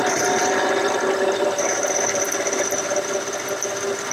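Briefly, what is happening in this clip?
Boxford lathe running under power, turning a steel bar, with a steady tone over the machine noise.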